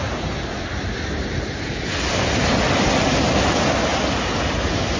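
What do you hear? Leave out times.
Small waves breaking and washing up a sandy beach.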